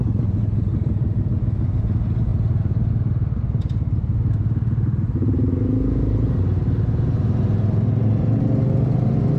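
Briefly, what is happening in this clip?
Honda Grom's small single-cylinder engine running while riding in city traffic, its pitch rising and falling with throttle and gear changes, over steady wind and road rumble.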